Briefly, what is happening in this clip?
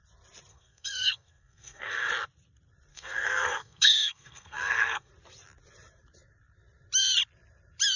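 Harsh distress squawks from a cinnamon bittern pinned down by a shikra.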